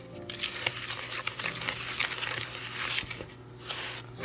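Plastic spoon stirring dry ground matza and powders in a plastic mixing bowl: a continuous gritty scraping and rustling.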